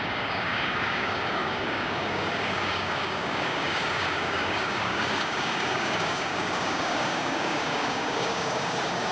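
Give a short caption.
Boeing 737-700 jet engines on final approach.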